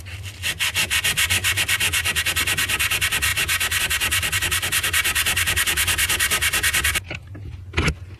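Stainless steel pen barrel being sanded by hand with an abrasive in rapid, even back-and-forth strokes, which stop a little after six and a half seconds in. After a short pause and a single knock, a softer, smoother rubbing starts near the end.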